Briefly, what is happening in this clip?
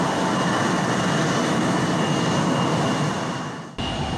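Embraer E175's twin General Electric CF34 turbofans running at taxi power as the jet rolls close by: a steady rush with a high whine on top.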